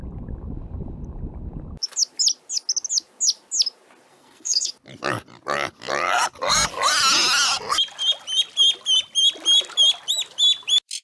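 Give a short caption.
A string of different animal calls.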